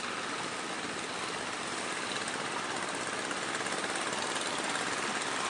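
Fishing-boat engines running steadily with a rapid, jackhammer-like chatter, mixed with the rush of breaking surf.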